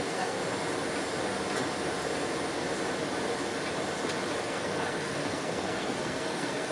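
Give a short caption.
Steady rushing noise inside a Boeing 777-200ER's cabin, the even hiss of the air conditioning and aircraft systems with a faint hum, and nothing standing out.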